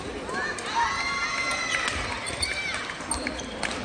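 Badminton rally on a wooden sports-hall court: shoes squeaking in high, short squeals as players move and lunge, mostly in the first three seconds, with a few sharp racket hits on the shuttlecock and dull footfalls.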